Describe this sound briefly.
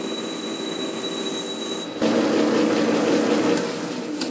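Metal lathe running at about 300 RPM while a high-speed steel plunge-cut tool takes a cut in a steel clutch hub: steady machining noise with a constant high whine over a low hum.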